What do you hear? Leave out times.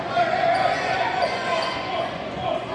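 Spectators' voices and shouts in a gymnasium during a basketball game, with the thud of the ball being dribbled on the hardwood court.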